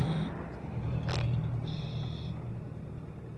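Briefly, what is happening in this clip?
A motor vehicle engine running.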